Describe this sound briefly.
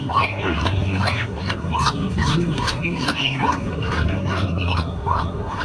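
Barnyard fowl clucking and calling on and off.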